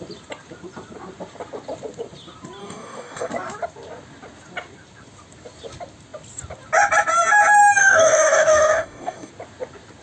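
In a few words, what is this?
chicken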